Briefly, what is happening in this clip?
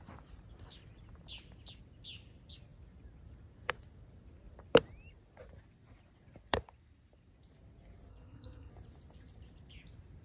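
Dawn bird calls in open grassland.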